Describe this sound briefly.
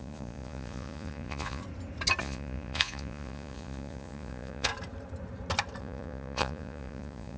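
Dry wooden kindling sticks knocking and clicking against each other and the firebox as they are arranged by hand in a log boiler.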